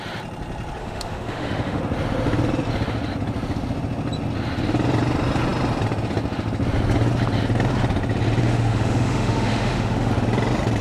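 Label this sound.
ATV engine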